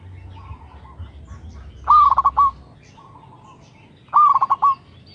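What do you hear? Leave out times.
Zebra dove (perkutut) cooing in a steady, regular rhythm.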